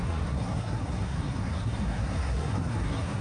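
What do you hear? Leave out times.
Gas fire pit flames burning steadily over a bed of rocks, a constant low rushing rumble with a softer hiss above it.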